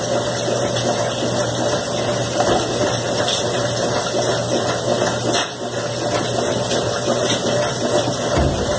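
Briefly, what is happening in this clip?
Electrolux LT15F top-load washing machine agitating a full tub of clothes in water.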